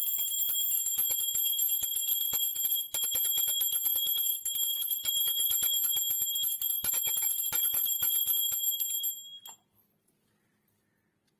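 Hand-held puja bell rung rapidly and without a break for the aarti, the clapper striking many times a second over a steady high ring. It stops abruptly about nine and a half seconds in.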